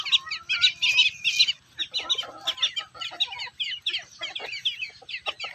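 Chicks peeping in many short, falling chirps, with hens clucking at a lower pitch in the middle stretch.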